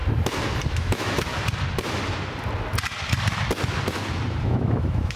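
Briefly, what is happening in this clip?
Professional fireworks display: aerial shells launching and bursting in a dense, near-continuous barrage of bangs.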